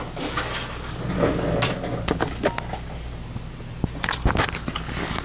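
Handling noise from the recording camera being picked up and moved: scattered clicks, taps and rubs, with a cluster of sharper clicks about four seconds in, over a steady low electrical hum.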